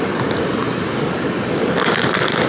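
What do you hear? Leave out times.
A few faint clicks of ice in a glass jar.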